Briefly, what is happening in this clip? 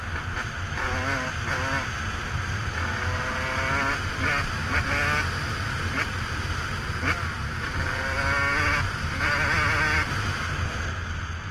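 Dirt bike engine being ridden hard.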